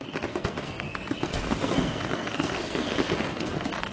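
Fireworks going off: a loud, dense run of sharp crackles, with whistles that slowly fall in pitch.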